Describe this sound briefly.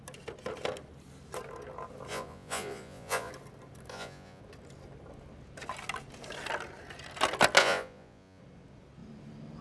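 Plastic balls clattering and rolling in the tracks of a plastic tower-of-tracks cat toy as cats bat at them with their paws.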